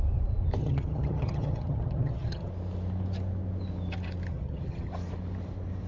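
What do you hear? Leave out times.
Wind rumbling on the microphone with a few light clicks.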